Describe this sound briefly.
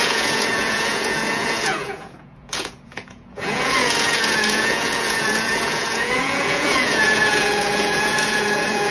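Electric paper shredder running as photo prints are fed through it one after another. Its motor whine rises and falls in pitch several times.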